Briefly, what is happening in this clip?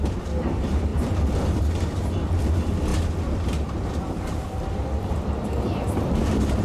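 Tram running on its rails, heard from inside the passenger car: a steady low rumble of wheels on track, with scattered clicks and rattles.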